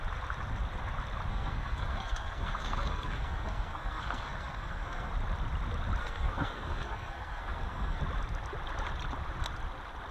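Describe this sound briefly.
Steady rush of river water along the bank, with wind rumbling on the microphone.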